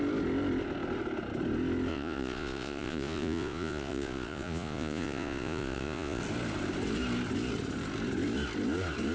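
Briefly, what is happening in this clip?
Yamaha YZ two-stroke dirt bike engine ridden on a trail, revving up and down as the throttle is worked.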